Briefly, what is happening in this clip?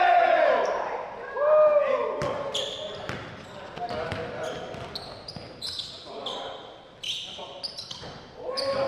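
Players shouting loudly in an echoing gym right after a basket.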